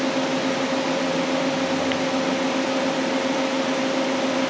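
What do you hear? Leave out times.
Daewoo Puma 240 CNC lathe spindle spinning its 3-jaw hydraulic chuck at about 2,000 rpm: a steady whine over an even hiss.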